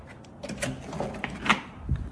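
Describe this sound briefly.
Scattered light clicks and knocks of small objects being handled, over quiet room noise.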